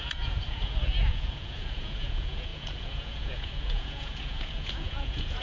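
Low, buffeting rumble of wind on the camera microphone, with faint voices in the background and a single sharp click about two-thirds of half a second in.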